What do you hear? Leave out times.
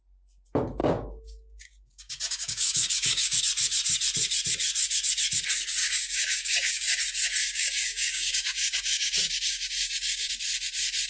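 Sandpaper rubbed by hand over steel SKS rifle parts in quick back-and-forth strokes. It comes in three spells, with a few knocks and clicks in the pauses between them.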